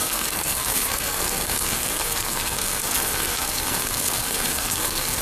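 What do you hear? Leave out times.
Cut asparagus cooking in a little liquid in a stainless steel pan: a steady, fine crackling sizzle.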